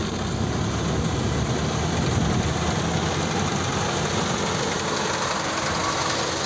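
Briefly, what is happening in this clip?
Tractor's diesel engine running steadily under load while its front-mounted reaper cuts standing wheat, a loud continuous mechanical din.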